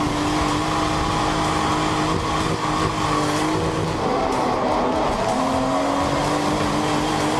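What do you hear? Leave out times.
Turbocharged BMW M30 straight-six in a drift car revving hard.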